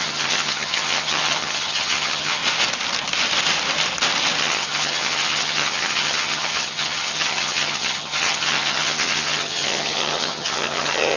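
Hail and heavy rain drumming on a truck's roof and windshield, heard from inside the cab: a dense, steady rush of noise full of small sharp hits, driven by strong wind.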